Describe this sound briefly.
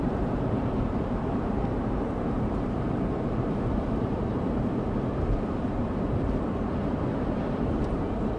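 Steady road noise inside a moving car's cabin: an even low hum of tyres and engine that holds constant throughout.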